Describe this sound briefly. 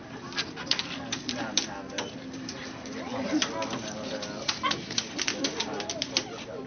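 Quick, irregular clicking of puppies' claws on a hard tile floor as several puppies scramble and play together.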